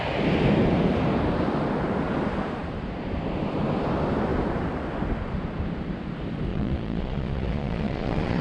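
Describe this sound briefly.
Small sea waves breaking and washing up a sandy beach.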